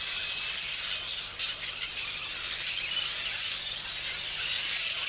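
Flying fox colony at its roost: a steady, dense chorus of high-pitched squawking and chattering calls.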